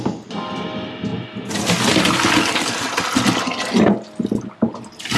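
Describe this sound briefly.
Hot cooking water and boiled baby potatoes poured from a pot into a stainless steel colander in a sink. There are two long pours, with the potatoes knocking against the metal colander.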